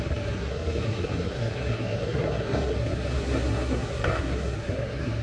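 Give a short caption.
Hydraulic excavator's diesel engine running steadily at work, with scattered short knocks while it digs.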